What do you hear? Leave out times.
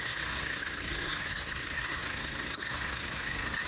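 A road bike's rear wheel freewheeling on a workstand.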